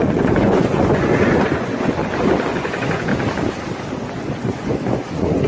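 Wind buffeting the microphone in uneven gusts over the rush of sea water along the hull of a sailing yacht under way.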